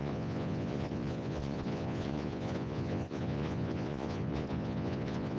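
Motorcycle ridden at road speed: heavy wind buffeting on the bike-mounted camera's microphone over the steady drone of the engine.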